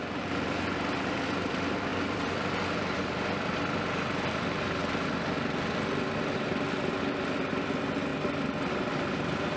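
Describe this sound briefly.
Steady running of a CAT 329E excavator's diesel engine as it digs sand, mixed with the higher, buzzing small engine of a vibrating plate compactor working alongside.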